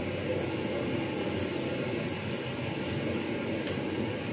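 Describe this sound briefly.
Egg, sausage and onion frying in a pan on a portable gas camping stove: a steady hiss of burner and frying throughout, with a few light knife clicks on a cutting board.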